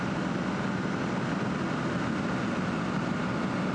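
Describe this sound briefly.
Robin HR200 light aircraft's piston engine and propeller running steadily in cruise, heard from inside the cockpit.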